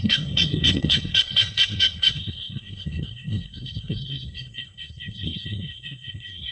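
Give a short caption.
Rustling and handling noise as a walking catfish is worked into a mesh net bag in grass, over a steady high chorus of night insects.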